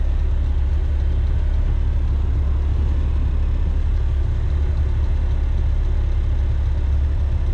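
Western Star tipper truck's diesel engine idling, heard from inside the cab as a steady low rumble.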